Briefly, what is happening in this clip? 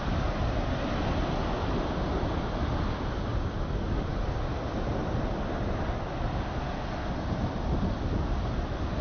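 Indian Ocean surf breaking and washing up a sandy beach: a continuous rush of foam and water that swells and eases as the waves come in.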